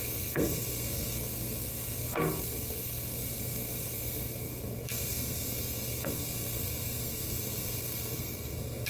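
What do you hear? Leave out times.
Tubeless mountain-bike tire being inflated from an air compressor: air hissing steadily into it while the tire beads snap onto the DT Swiss hookless rim in a series of sharp pops.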